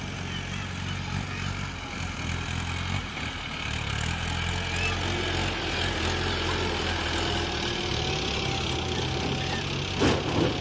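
Mahindra Arjun tractor's diesel engine running steadily as it drives, with two loud knocks near the end.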